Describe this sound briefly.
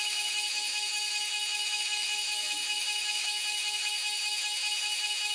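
Drill press running with a steady whine while the bit drills pin holes through wooden knife handle scales.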